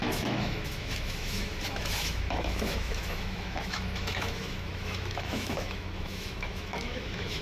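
Handling noises: a cardboard accessory box picked up, opened and set down on a stainless-steel counter, giving a few sharp knocks and clatters, the loudest about half a second in. A steady low hum runs underneath.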